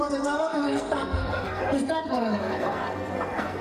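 Several voices talking over one another, with a low hum that comes up about one and a half seconds in.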